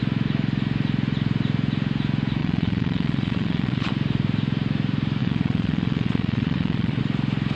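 A steady low drone with a fast, even pulse, like a small motor running.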